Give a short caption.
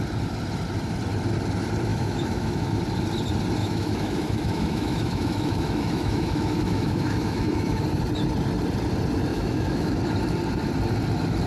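New Holland TC5050 combine harvester's diesel engine running steadily with a deep hum, growing gradually louder over the stretch.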